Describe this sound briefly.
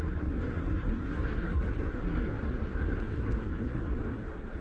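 Airflow rushing over the camera microphone of a paraglider pilot in flight: a steady low rumble with a breathy hiss above it, swelling slightly from time to time.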